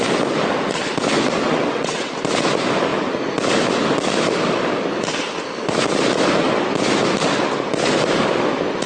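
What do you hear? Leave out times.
Multi-shot firework cake firing shot after shot.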